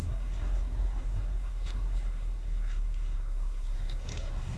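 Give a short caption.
Honda B20B non-VTEC four-cylinder with an aftermarket Vibrant muffler, heard from inside the Civic hatchback's cabin, running at low revs with a steady low drone; its pitch shifts a little a few times as the car pulls through a lot.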